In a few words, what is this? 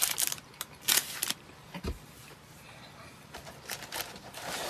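plastic wrapper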